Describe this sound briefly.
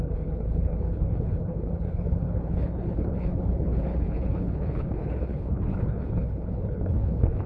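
Motorboat under way at speed.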